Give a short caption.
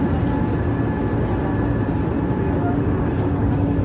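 Metro train heard from inside the passenger car.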